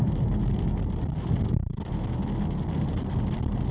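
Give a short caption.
Steady road noise inside a moving car: engine and tyres running on wet asphalt, with a low, even rumble.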